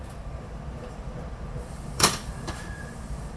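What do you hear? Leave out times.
Steady low rumble inside a SEPTA Regional Rail passenger car.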